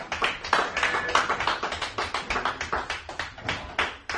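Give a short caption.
Small audience applauding.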